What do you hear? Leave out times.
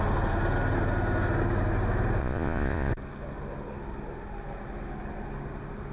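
Steady engine hum from running vehicles.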